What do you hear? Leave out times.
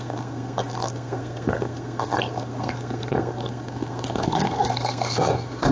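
Close-miked eating and drinking sounds: soft chewing of raw tuna and swallowing gulps of an iced whisky highball, as faint wet mouth clicks.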